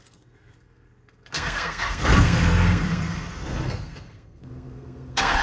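2001 Dodge Ram's 5.9-litre inline-six Cummins turbo diesel cranked on the starter, catching about one and a half seconds in and dying away a couple of seconds later, then cranking and firing again near the end. It starts but won't keep running, which the owner suspects is from the tank being out of diesel.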